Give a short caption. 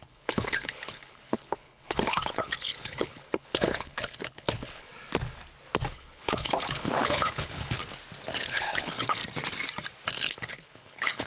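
Small axe splitting wood into kindling on a chopping log: a long run of sharp, irregular knocks as the blade strikes, mixed with cracking as sticks split off.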